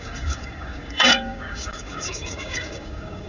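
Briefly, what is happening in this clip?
A knife blade scraping the scales off a whole fish in repeated rasping strokes, with a few sharp knocks of the blade.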